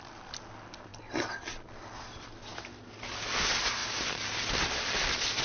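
Close-miked eating sounds: a few soft bites and clicks. About two and a half seconds in, a loud, dense crackling and rustling starts as food is handled and eaten.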